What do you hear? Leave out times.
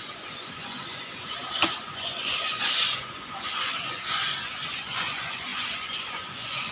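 A chenille microfiber wash mitt rubbing over wet, soapy car glass in repeated wiping strokes, with a few sharp clicks.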